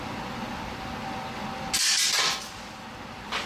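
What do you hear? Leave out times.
Handling noise as the camera is moved and set in place.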